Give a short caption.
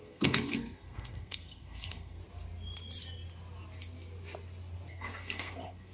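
Green chillies dropped into a dry iron kadai.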